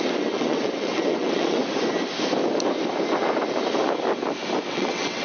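Airbus A320 jet engines running at taxi power: a steady rumble with a faint high whine, and a short click about halfway through.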